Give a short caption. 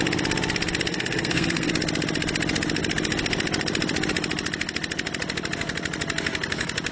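Single-cylinder diesel engine of a Kubota RT120 power tiller running steadily.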